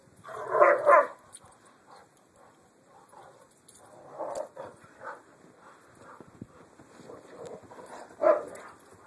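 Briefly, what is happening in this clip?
Dogs, one a German shepherd, vocalizing in scattered short bursts while they wrestle and chase each other in snow.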